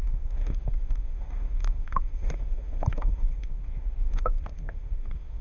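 Flowing river water heard through a submerged camera: a steady, muffled low rumble with scattered short clicks and ticks.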